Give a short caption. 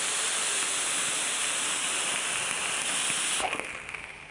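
Vape coil in a rebuildable dripping atomizer crackling loudly as an Avid Lyfe mechanical mod fires it during a long draw.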